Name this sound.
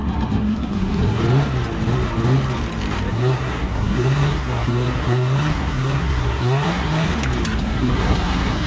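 snowmobile engine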